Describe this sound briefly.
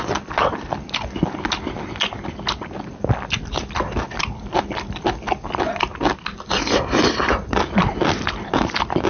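Close-up eating sounds: chewing a mouthful of rice and stuffed okra, with fingers working rice on a steel plate. Irregular sharp clicks and wet smacks.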